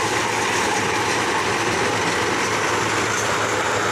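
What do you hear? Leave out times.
Maize thresher running under load, shelling maize cobs fed into its hopper.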